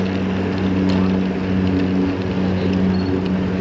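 Riding noise from a pedal-assist e-bike on a paved path: a steady low hum with wind and tyre rush on the handlebar microphone, and one sharp click near the end.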